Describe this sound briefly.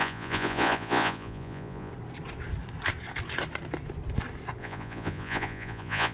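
A printed toy blind-bag wrapper crinkling and tearing as it is pulled open by hand, in a run of irregular crackles.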